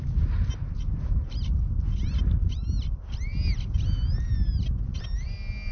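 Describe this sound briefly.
Birds calling.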